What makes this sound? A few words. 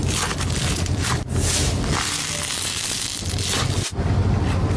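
slime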